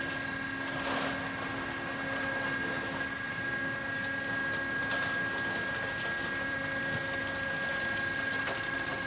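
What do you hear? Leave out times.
McIntyre M20 can and metal baler running with a steady machine hum while it compresses a load of aluminium drink cans.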